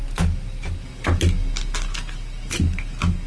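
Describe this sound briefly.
Irregular light clicks and taps, about a dozen, from small objects being handled on a desk.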